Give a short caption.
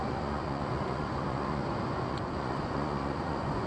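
Steady, loud rumble of the twin-diesel passenger-cargo ferry Salvia Maru running its engines as it pulls away from the pier.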